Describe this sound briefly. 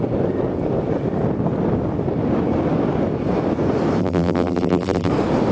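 Wind buffeting an outdoor camera microphone.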